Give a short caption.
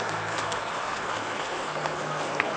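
Small sea waves lapping and washing against shoreline rocks, a steady watery wash.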